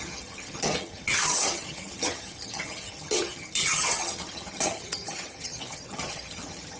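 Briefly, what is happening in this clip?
Perforated steel ladle stirring chicken pieces through thick chilli sauce in a steel kadai.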